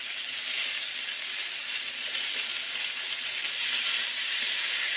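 Onion, bell peppers and mushrooms sizzling steadily in hot oil in a wok while hoisin sauce is poured over them.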